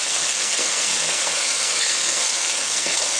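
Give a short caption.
Chili sauce and green chili sizzling in hot oil in a frying pan, a steady hiss.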